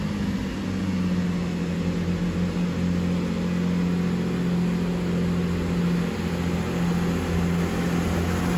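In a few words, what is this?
diesel train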